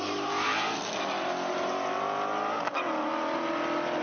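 Car engine revving hard under full acceleration, its pitch climbing steadily; about three seconds in it drops sharply at a gear change, then climbs again.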